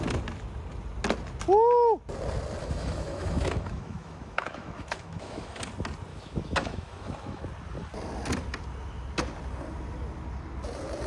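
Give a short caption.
Skateboard rolling on asphalt, with repeated sharp clacks of the board popping off the wooden kicker ramp and landing.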